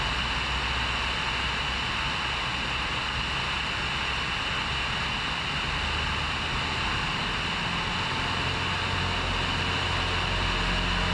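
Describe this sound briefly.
Aircraft engine and propeller running steadily in flight, heard from an onboard camera with air rushing past.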